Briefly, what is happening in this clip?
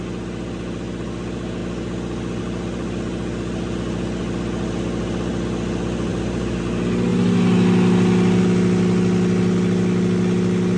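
Diesel standby generator set running at a steady speed, a constant engine hum with strong even tones.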